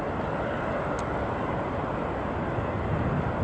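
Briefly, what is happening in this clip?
Jet engines of a twin-engine airliner on the runway, heard from behind: a steady, even roar with a deep rumble.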